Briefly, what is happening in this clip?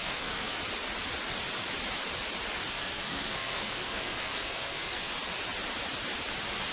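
Steady, unchanging rushing hiss of a waterfall, weighted toward the high end.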